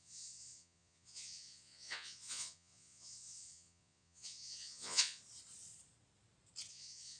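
Pages of a large leatherbound Bible turned by hand: a run of soft, short paper swishes and rustles, with one sharper crisp flick of a page about five seconds in.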